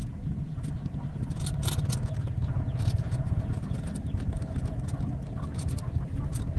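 Week-old kittens suckling at their mother: faint, scattered little clicks and smacks, over a low steady rumble.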